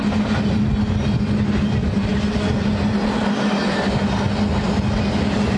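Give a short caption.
Empty double-stack intermodal well cars of a freight train rolling past, the wheels clattering over the rail joints, with a steady hum under the clatter.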